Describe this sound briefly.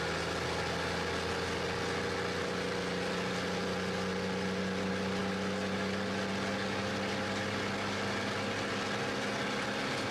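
Straight-piped Cummins 6CTA 8.3 turbo-diesel with a P-pump and HX40 turbo, pulling steadily under a water-tank load and heard from inside the cab as a loud steady drone.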